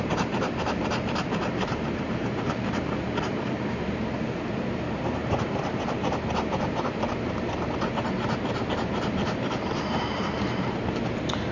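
A coin scraping the coating off a lottery scratch-off ticket: quick, continuous back-and-forth scratching strokes.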